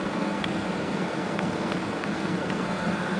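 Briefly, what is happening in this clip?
Steady mechanical hum of wood impregnation and hot-oil plant machinery, noise with a few steady tones underneath.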